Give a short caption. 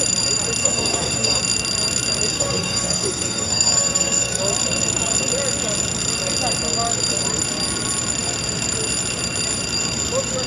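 Steady, high-pitched whine of a navigation lock's gate machinery while the steel miter gates swing open, holding several pitches at once, over a faint murmur of distant voices.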